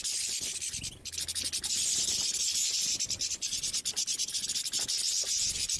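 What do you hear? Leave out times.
European goldfinch singing.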